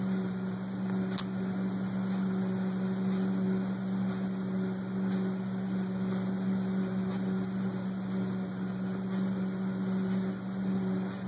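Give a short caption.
Steady low electrical hum over a faint hiss.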